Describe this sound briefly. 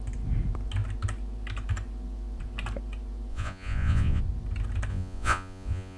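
Typing on a computer keyboard: scattered, irregular keystrokes.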